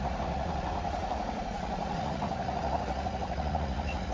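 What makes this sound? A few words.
motorcycle engine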